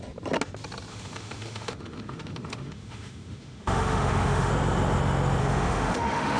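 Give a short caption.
Clicks and clatter of plastic parts as a drip coffee maker's filter basket is handled and set in place.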